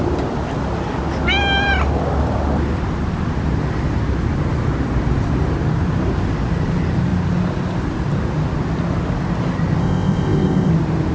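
Tabby cat giving one short meow, rising then falling in pitch, about one and a half seconds in, over a low steady rumble of the cat purring as it is petted close to the microphone.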